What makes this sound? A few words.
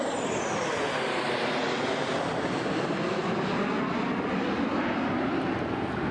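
jet aircraft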